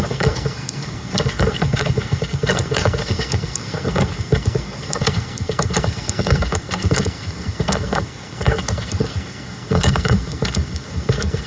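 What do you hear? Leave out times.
A hamster drinking from the metal sipper spout of a cage water bottle: a loud, rapid run of small clicking and tapping licks on the spout.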